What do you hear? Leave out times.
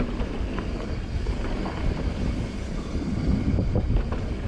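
Mountain bike ridden fast down a dirt trail, heard from a camera on the bike or rider: wind buffeting the microphone over tyre noise on the dirt, with frequent small clicks and rattles from the bike over bumps.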